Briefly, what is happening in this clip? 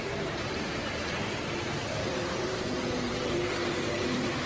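Indoor fountain's water jets falling and splashing steadily into the stone basin, a continuous even hiss of water.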